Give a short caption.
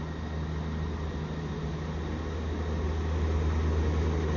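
South Western Railway diesel multiple unit approaching and running past along the platform: a steady low engine drone and wheel rumble growing louder throughout.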